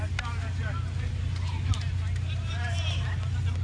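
Steady low hum of stadium ambience, with faint, distant voices of players calling out and a single short click about halfway through.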